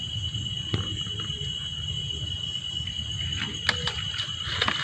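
Steady high chirring of night insects, with a few light clicks and rustles from hands working a wire rat trap among dry leaves.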